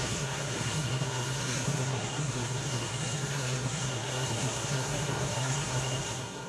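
Spray booth extractor fan and airbrush air running together: a steady low hum under a hiss of moving air. It cuts off shortly before the end.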